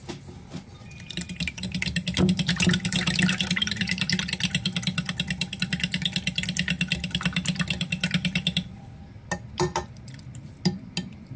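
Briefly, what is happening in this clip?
Raw eggs being beaten in a glass bowl: rapid clicking and tapping of the utensil against the glass.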